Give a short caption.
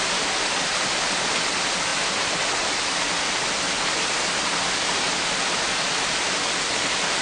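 Waterfall in full flow, its falling water making a steady rushing hiss.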